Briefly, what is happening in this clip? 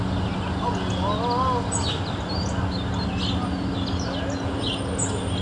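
Small birds chirping in many short, high calls over the murmur of a gathered crowd, with a low steady hum underneath.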